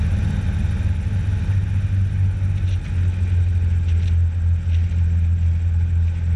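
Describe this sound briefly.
Airboat engine and propeller running steadily under way, a loud, even drone with a deep low hum.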